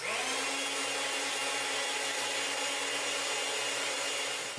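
Chef'sChoice 615 electric food slicer switched on: its motor spins the circular blade up in a moment, then runs with a steady hum and whir. It cuts off near the end.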